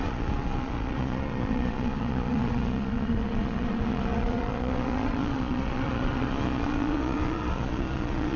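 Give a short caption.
Yamaha YZF-R6's inline-four engine at cruising speed, its pitch slowly falling and rising with the throttle.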